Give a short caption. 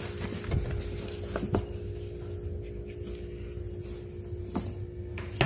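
A few faint taps and rustles over a steady low hum, as hands search through the enclosure's coco husk substrate.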